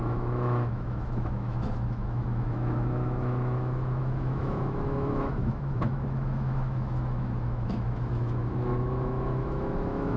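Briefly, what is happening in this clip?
R56 Mini Cooper S's turbocharged 1.6-litre four-cylinder engine heard from inside the cabin while driving, its note rising under acceleration several times and dropping back in between.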